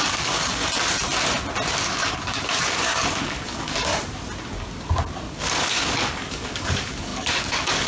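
Soft rustling and a few light knocks as porcini mushrooms are handled and set down on baking paper on a tabletop, the loudest rustle about two-thirds of the way through.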